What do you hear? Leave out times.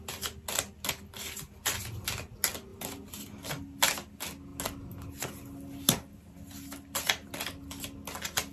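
A deck of fortune-telling cards being shuffled and handled by hand.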